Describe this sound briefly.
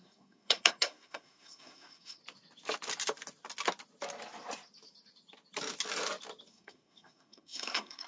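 Claw hammer striking the joints of a wooden table frame: clusters of sharp knocks.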